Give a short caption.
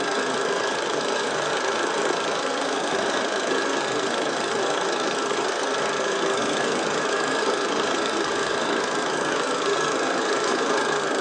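Home-movie film projector running, a steady mechanical whirring and clatter that holds unchanged throughout.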